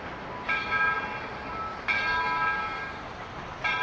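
Steam locomotive bell on Soo Line 4-6-2 Pacific 2719, swinging and ringing three times about a second and a half apart, each ring fading before the next.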